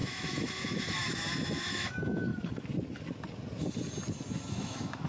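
Electric drive motors of a radio-controlled model Cat 330D excavator whining as its crawler tracks clatter and crunch over a steel rail and railway ballast. The motor whine cuts off abruptly about one and a half seconds in and gives way to a brief higher whine. The irregular crunching of stones under the tracks goes on.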